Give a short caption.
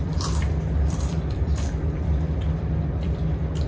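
People eating.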